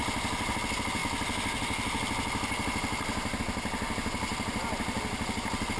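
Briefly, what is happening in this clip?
Suzuki DR-Z400 dual-sport motorcycle's single-cylinder engine idling steadily while the bike stands still.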